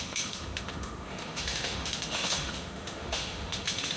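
Irregular sharp clicks and crackles, several a second, with a few louder snaps among them.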